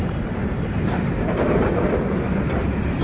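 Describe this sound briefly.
Indian Railways freight train of open and hopper wagons passing close by, steel wheels running steadily on the rails.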